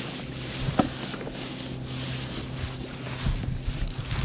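Wind buffeting the microphone and water lapping against a plastic kayak hull, over a steady low hum, with a light knock about a second in.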